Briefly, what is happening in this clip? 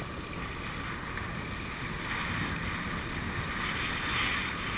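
Steady wind and water noise from a small boat on open water, with wind buffeting the microphone.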